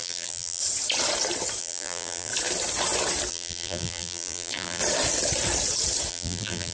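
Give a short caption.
Molten copper poured from a crucible into a pot of water, sizzling and hissing as it quenches, with occasional sharp cracks and pops.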